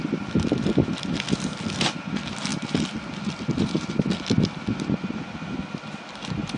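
A clear plastic garment bag crinkling and rubbing under the hands as it is held and turned, with a few sharper crackles, over a faint steady hum.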